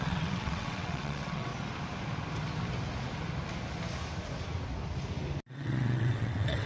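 Street traffic noise: motor vehicles running and passing, a steady low rumble. The sound cuts out for an instant about five seconds in.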